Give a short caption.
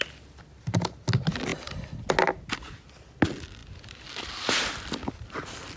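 Scattered knocks and rustles of a woven grass basket and plastic bucket being handled.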